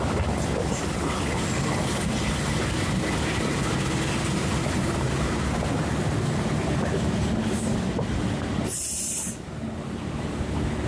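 Long-distance passenger train coaches rolling past along the platform: a steady rumble of steel wheels on rail with scattered clicks. About nine seconds in there is a short loud hiss, then the sound drops as the last coach draws away.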